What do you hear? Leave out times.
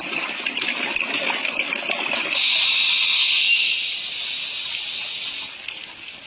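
Scuba diver breathing through a regulator underwater.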